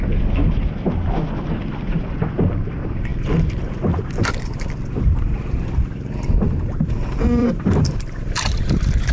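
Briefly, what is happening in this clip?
Wind buffeting the microphone in gusts, with a few light knocks and clicks scattered through it.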